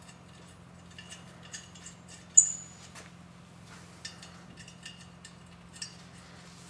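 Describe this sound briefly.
Light metallic clicks and clinks of nuts being fitted by hand onto the studs holding a disc brake caliper mount to a Dana 30 spindle.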